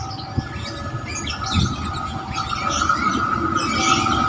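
Small birds chirping, while the rumble and a steady high hum of an approaching CC 201 diesel-electric locomotive grow louder over the second half.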